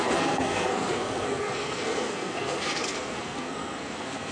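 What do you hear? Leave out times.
Trenitalia ETR 170, a Stadler FLIRT electric multiple unit, rolling past. Its wheels click over the track, with brief squeals. The sound swells.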